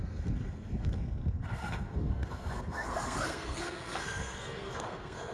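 RC monster truck's brushless electric motor whining, its pitch climbing and dropping as the throttle is blipped, over a steady low rumble.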